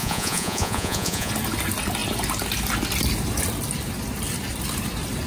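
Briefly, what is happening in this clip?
Water running from a garden hose and splashing onto the vinyl floor of a shallow inflatable paddling pool, with a few soft knocks scattered through it.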